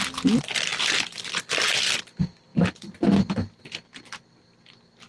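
Plastic grow bag crinkling as a bagged mushroom block is handled, followed by a few short knocks of a clear plastic storage tub and its lid being moved.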